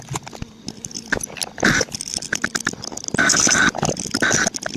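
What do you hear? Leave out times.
Homemade lathe machining a part: a motor whine heard in short runs, with irregular scraping and chattering from the cutting tool, stopping and starting several times.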